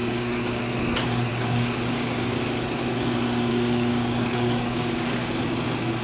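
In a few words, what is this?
garage door opener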